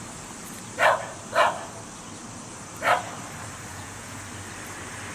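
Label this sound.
dog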